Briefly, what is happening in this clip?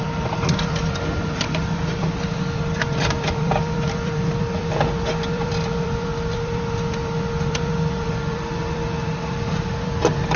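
A steady mechanical hum runs throughout, with scattered sharp clicks and handling noises as RCA plugs and a wiring harness are pushed onto the back of an aftermarket car stereo head unit.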